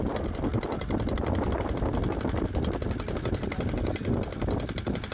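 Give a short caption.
Small petrol engine driving a piston air compressor, running steadily with a fast, even rhythm: the compressor supplying breathing air to divers through their hoses.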